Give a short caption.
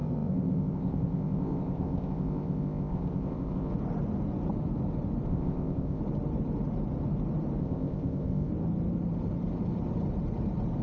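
A BMW X4 M40i's turbocharged straight-six running under steady driving, with tyre and road noise; the engine note drifts gently up and down with the throttle.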